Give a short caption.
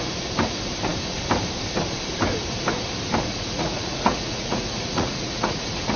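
Newspaper press folder running steadily.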